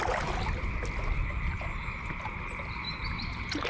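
Frogs calling in a steady chorus from the pond, with a kayak paddle splashing in the water about a quarter second in and again near the end.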